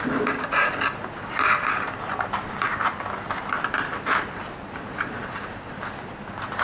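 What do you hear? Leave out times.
Pleated paper rustling and scratching as the folded layers are squeezed together and slid along a wooden skewer.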